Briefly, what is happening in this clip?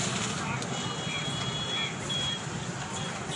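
Busy street ambience heard from above: steady traffic noise with a murmur of crowd voices, and short high-pitched beeps sounding again and again.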